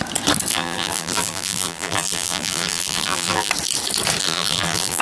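Paper tape crinkling and rustling as fingers press and smooth it inside a plastic battery case, with many small irregular clicks.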